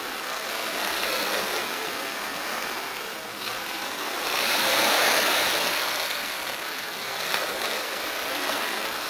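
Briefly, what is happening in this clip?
Small sea waves breaking and washing up a beach.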